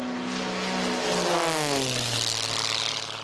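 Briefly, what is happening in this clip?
Single-engine propeller aerobatic race plane, a Zivko Edge 540, flying past.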